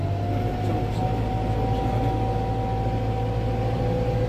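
Engine running steadily: a low rumble with a thin whine drifting slowly in pitch.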